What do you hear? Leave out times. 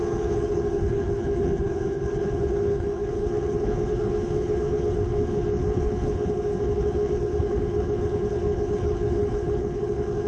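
7-inch FPV quadcopter's brushless motors and propellers buzzing steadily, heard through the onboard GoPro: a strong hum with several higher tones above it, the pitch shifting slightly with throttle. A rough wind rush lies underneath.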